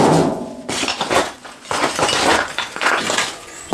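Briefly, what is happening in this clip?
Stones and rubble clattering and scraping as they are shovelled and tipped into a metal wheelbarrow, in repeated bursts of knocks.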